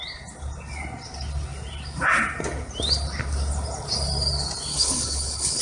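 Birds chirping: a few short, high, rising chirps and a thin held whistle over a low rumble, with one louder brief call about two seconds in.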